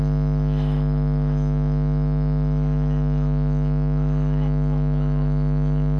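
Loud, steady electrical hum with a stack of even overtones, unchanging in level, with a faint voice barely showing beneath it.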